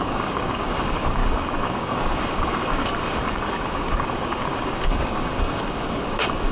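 Canister gas stove burning under an aluminium mess tin of boiling water, a steady hiss with small bubbling crackles. Two sharp taps of a utensil near the end.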